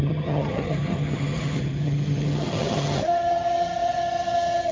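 Wind rushing over the camera microphone during a zip-line ride, a steady rush of noise. Near the end the rider lets out a long held shout lasting nearly two seconds.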